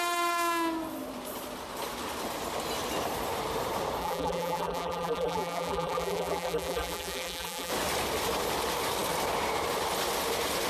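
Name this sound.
train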